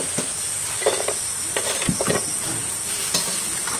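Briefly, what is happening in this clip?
Insects chirring steadily at a high pitch throughout.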